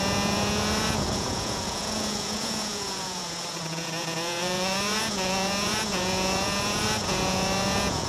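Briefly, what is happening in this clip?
Racing kart's two-stroke engine heard onboard at full racing pace. Its pitch climbs in steps as it accelerates along the straights and falls away as it slows for the corners, several times over.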